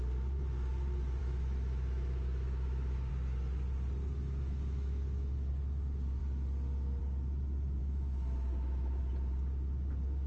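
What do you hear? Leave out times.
Hitachi hydraulic excavator's diesel engine running steadily as it lifts and stacks logs onto a trailer.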